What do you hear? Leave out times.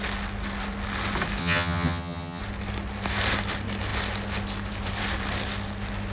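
Clear plastic wrapping crinkling and rustling as a bunch of artificial roses is handled and pulled from its bag.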